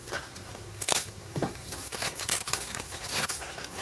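Plastic parts bag crinkling and rustling as it is handled, with a few short, sharp crackles.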